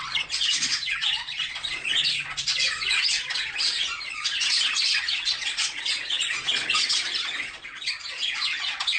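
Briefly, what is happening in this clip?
A group of budgerigars chattering: a dense, continuous stream of short calls, dipping only briefly now and then.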